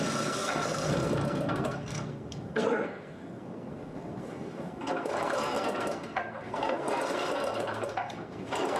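Small engine of a Harbor Freight 3000-watt portable generator firing and running for about three seconds, going quiet, then running again for a few seconds before stopping. It is running only on leftover gasoline in the carburetor, because air is still in the new propane line.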